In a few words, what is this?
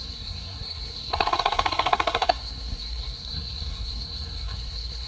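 animal call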